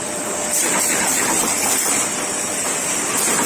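Automatic corrugated partition assembling machine running: steady mechanical clatter and clicking under a thin high whine, growing louder in stretches every couple of seconds as it cycles.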